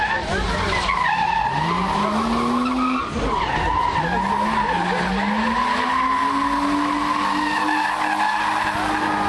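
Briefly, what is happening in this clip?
Drift car sliding with its tyres squealing in a long, steady screech while the engine revs up in repeated rising pulls.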